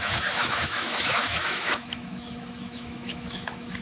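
A baby wipe rubbed back and forth over the coated canvas of a vintage Louis Vuitton toiletry bag makes a dense, scratchy rustling that stops abruptly about two seconds in. After it come a few light handling clicks over a faint steady hum.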